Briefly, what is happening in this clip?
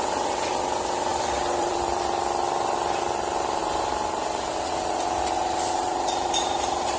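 An engine idling steadily: a constant, even drone over a low rumble.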